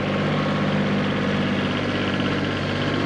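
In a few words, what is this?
tractor engine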